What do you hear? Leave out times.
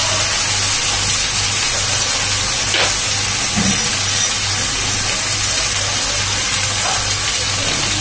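Onion, tomato and green chillies sizzling gently in oil in a nonstick kadhai, a steady frying hiss, being fried lightly until the tomatoes soften.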